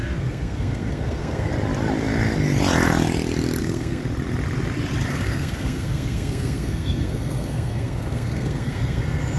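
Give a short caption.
Busy city street traffic: the engines and tyres of passing vehicles make a steady rumble, broken by a couple of brief louder sounds and a few faint rising-and-falling tones.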